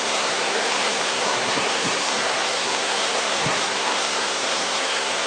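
Strong wind rushing steadily through the trees: an even, unbroken hiss that holds one level throughout.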